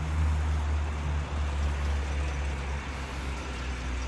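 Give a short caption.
The 6.2-litre V8 of a 2017 Chevrolet Silverado 1500 idling.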